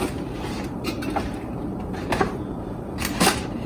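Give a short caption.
Cans and packages being shifted around on pantry shelves: scattered knocks and rustles over a steady low hum.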